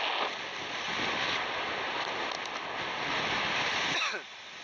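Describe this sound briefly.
Airflow rushing over the microphone in paragliding flight. It swells and fades in gusts and drops away suddenly several times.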